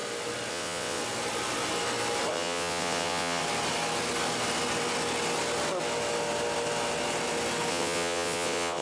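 Refrigeration vacuum pump running with a steady, even motor hum. It is evacuating a walk-in cooler's refrigeration circuit after a compressor replacement, before the R407F charge.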